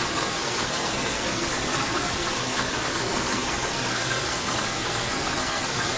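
Steady, even hiss with no other sound in it; no calls from the parrot.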